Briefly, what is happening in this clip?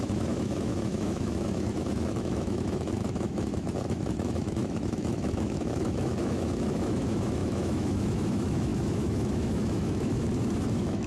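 Night mascletà pyrotechnics: a dense, unbroken barrage of ground-level firecrackers and aerial shells exploding.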